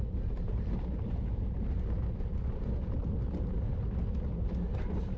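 Wind rumbling on the onboard camera's microphone of a mountain bike ridden at speed, with tyre and riding noise and scattered light ticks and rattles.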